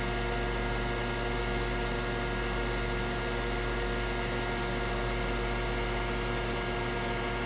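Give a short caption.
Steady electrical hum with a constant hiss.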